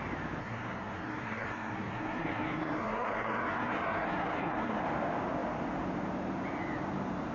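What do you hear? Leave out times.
Small electric coaxial-rotor RC helicopter (Esky Big Lama) flying overhead, its rotors whirring against outdoor traffic noise that swells and fades several times.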